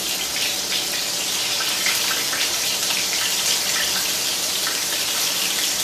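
Breaded chicken fillets frying in hot oil: a steady sizzle with scattered small crackles.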